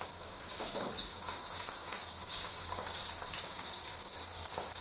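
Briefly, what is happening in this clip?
Stuffed bitter gourds shallow-frying in oil: a faint steady sizzle that grows slightly louder, with a few light clicks as the pieces are turned with tongs.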